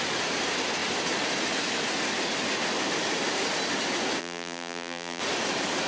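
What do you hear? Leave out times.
Freight train cars rolling past on the rails: a steady rumble and rattle of wheels on track.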